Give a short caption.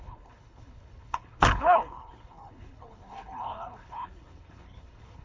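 A baseball pitch pops sharply into the catcher's mitt, followed at once by the home-plate umpire's loud shout calling a strike, falling in pitch. Fainter voices follow from the field.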